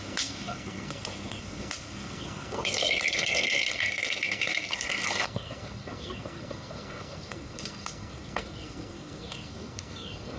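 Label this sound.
water pouring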